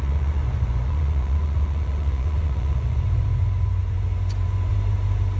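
1973 Corvette Stingray's V8 engine running steadily, a low drone heard from inside the cabin, with no rattles or squeaks over it.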